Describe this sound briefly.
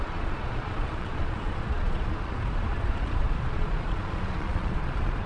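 Steady low rumble and hiss of outdoor city ambience along a walkway.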